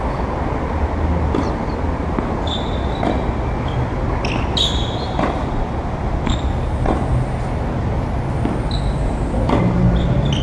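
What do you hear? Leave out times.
Tennis balls being struck by rackets and bouncing on the court.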